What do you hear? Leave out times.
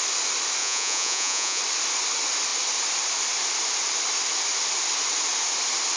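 Waterfall and stream rushing over rocks, a steady loud noise of running water that grows slightly louder.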